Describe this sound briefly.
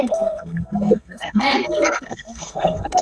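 Unclear talk.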